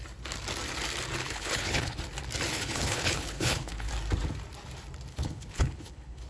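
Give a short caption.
Plastic packaging being handled and unwrapped: a thin plastic bag and bubble wrap crinkling and rustling irregularly, with frequent sharp crackles.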